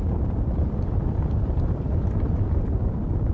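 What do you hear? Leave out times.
Steady low rumble of wind, with faint, scattered crackles from burning wood logs over it.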